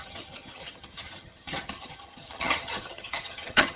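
Small cardboard product box being handled and opened by hand: light scraping, tapping and rustling of the packaging, with a sharper click near the end.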